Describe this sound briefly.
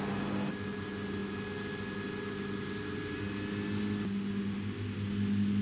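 Krone BiG M 420 self-propelled mower's engine running steadily under load while mowing grass, a deep even drone. Its tone and level shift abruptly a few times.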